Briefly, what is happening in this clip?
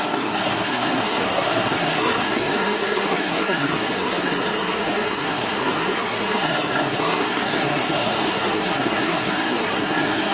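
DCZ70 flatbed oscillating-knife cutting machine running as it cuts sheet board: a steady rushing noise.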